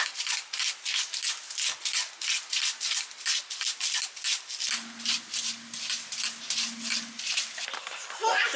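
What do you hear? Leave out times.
Garlic cloves being crushed with a hand stone on a flat stone grinding slab.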